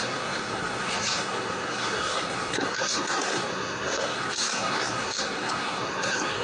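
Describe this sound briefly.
Irregular knocks and clatters of a Boston Dynamics BigDog-type four-legged robot's feet stepping on and shifting loose concrete cinder blocks.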